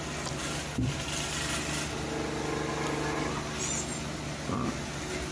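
A single sharp knock about half a second in, from handling the battery charger and its cables on a wooden table, over a low steady hum.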